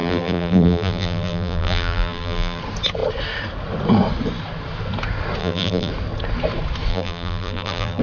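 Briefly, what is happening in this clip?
Low steady rumble of a boat's engine idling.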